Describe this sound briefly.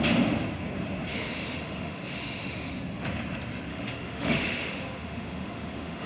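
Diesel engine of an automated side-loader garbage truck running as it works its way up the street.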